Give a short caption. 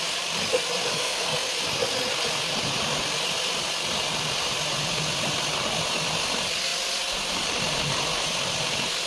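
Power drill running loudly and continuously, a steady high-pitched rushing noise with no pauses.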